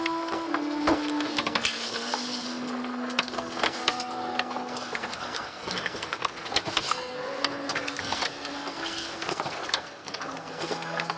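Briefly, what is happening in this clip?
Handling noise.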